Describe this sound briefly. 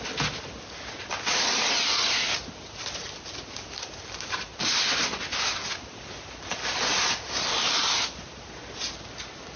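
An adhesive silkscreen transfer being fuzzed on a microfiber towel, pressed down and peeled off again, which takes down its stickiness. Each lift gives a short rasping rip, several times with quiet gaps between.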